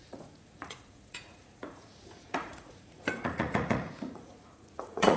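Kitchen utensils clinking and scraping against dishes: a metal spatula and knife in a glass baking dish and a wooden spoon stirring pilaf in a pan. Scattered knocks give way to a busier run of clinks midway, and the loudest clatter comes about four and a half seconds in.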